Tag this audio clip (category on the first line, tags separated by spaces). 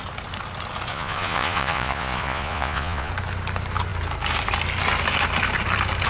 Sound effects > Vehicles
car combustionengine driving